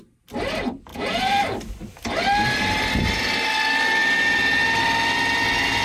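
Electric drive motor of a surveillance van's joystick-controlled observation mast and cupola whining. It gives two short spin-ups that rise and fall in pitch, then runs as a steady whine from about two seconds in, creeping slowly higher in pitch. A low knock comes near three seconds in.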